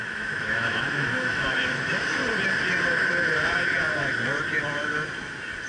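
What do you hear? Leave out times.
Busy beach ambience: a steady wash of surf with indistinct voices from the crowd.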